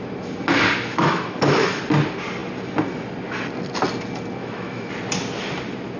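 Sharp knocks and snaps as an appliance's side case panel is pressed into place by hand: four loud ones about half a second apart, then a few fainter clicks.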